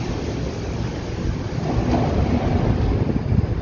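Metro train starting to pull out of the platform: a low rumble of wheels and running gear, slowly building.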